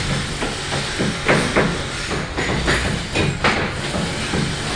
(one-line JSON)
{"title": "Beitou, Taipei - Being renovated house", "date": "2012-10-04 11:09:00", "latitude": "25.14", "longitude": "121.49", "altitude": "23", "timezone": "Asia/Taipei"}